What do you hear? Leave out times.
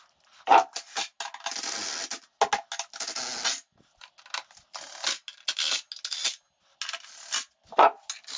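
Hand tools working bolts on a BMW N52 engine: irregular sharp metallic clicks and clinks.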